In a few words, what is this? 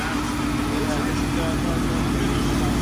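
truck engine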